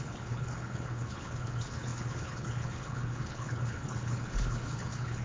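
Steady low hum over a faint background hiss, with one soft low thump about four and a half seconds in.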